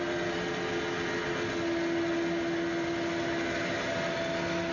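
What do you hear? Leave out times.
Okamoto Grind-X CNC rotary surface grinder running under power.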